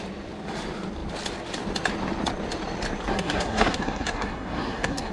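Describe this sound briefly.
Mountain bike rolling fast down a dirt singletrack: steady tyre and wind rumble with the rattle of the bike over bumps and many sharp clicks and knocks.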